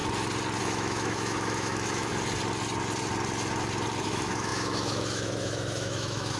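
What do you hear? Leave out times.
Tractor engine running steadily while pulling a three-row corn planter across dry ground.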